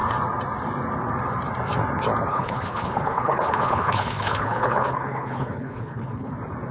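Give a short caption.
Handling noise as a small catfish is unhooked by hand.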